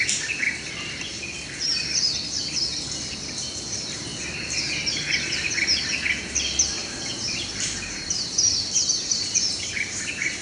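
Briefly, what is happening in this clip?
Dawn chorus: many birds chirping at once in dense, overlapping short calls, over a steady high insect drone.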